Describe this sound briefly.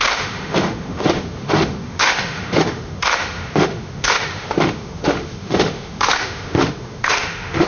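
Body percussion.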